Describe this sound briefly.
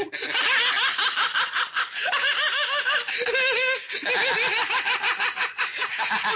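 A man laughing at length from an old film soundtrack.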